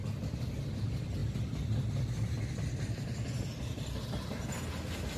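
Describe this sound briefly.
Double-stack intermodal well cars rolling past close by.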